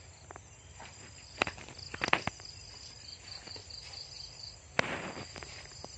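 An insect trilling, a high pulsing chirp that lasts about two and a half seconds, over a faint steady high insect buzz. Scattered sharp clicks and knocks and a brief rustle, the loudest sounds, come through around it.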